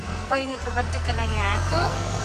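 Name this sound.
vehicle engine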